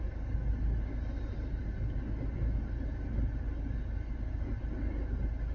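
Steady low rumble inside a car's cabin, with no break or change.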